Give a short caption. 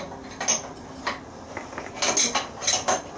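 Steel 17 mm spanner clicking and clinking against the nuts of a milling machine head as its hold-down bolts are loosened.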